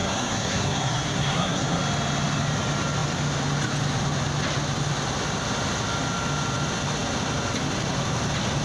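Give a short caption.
Diesel engines of a UD Quester concrete mixer truck and a truck-mounted concrete pump running steadily while the mixer discharges concrete into the pump.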